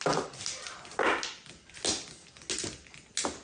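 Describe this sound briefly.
Mahjong tiles being clacked down on the table as they are played and discarded.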